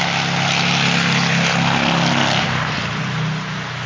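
Engine of a passing vehicle droning steadily, growing louder to a peak about two seconds in, then dropping slightly in pitch as it moves away.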